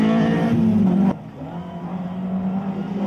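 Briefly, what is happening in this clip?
Rally car engines revving hard as the cars pass one after another, the revs rising and falling.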